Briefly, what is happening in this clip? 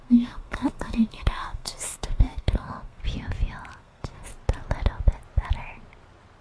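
A woman whispering close to the microphone in short, broken phrases, which the recogniser did not catch as words.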